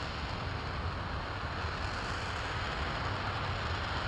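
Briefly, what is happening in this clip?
An RS-25 liquid-hydrogen/liquid-oxygen rocket engine firing steadily in a long hot-fire test: a loud, continuous deep rumble with a rushing hiss over it that holds level without a break.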